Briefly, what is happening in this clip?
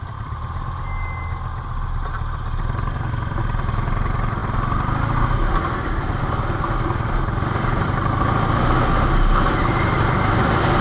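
Motorcycle being ridden along a road, its engine running steadily under wind and road noise that grow louder as it picks up speed.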